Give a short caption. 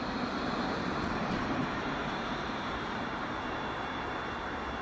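Electric light-rail trams running on their rails.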